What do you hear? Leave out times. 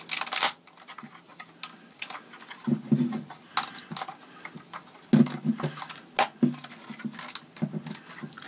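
Lego bricks being pressed together and handled: irregular sharp plastic clicks and taps.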